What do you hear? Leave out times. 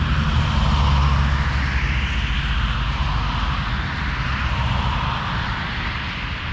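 SBB Re460 electric locomotive with double-deck coaches approaching along the line: a steady low rumble and a rail hiss with a whine that wavers up and down in pitch.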